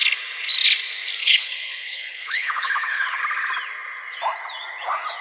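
Forest ambience: a steady high insect drone with short chirping animal calls layered over it, and a few rising calls near the end. The same run of calls recurs about four seconds apart.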